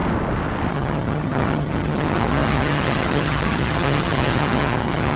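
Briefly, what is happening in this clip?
Wind rushing over a GoPro Hero 7 Black's microphone while snowboarding downhill, mixed with the board scraping over packed, tracked snow.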